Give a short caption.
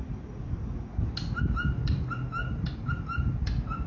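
Cockatiel singing: quick runs of short, repeated chirping whistles with sharper, louder squawk notes mixed in, in three long phrases broken by brief pauses.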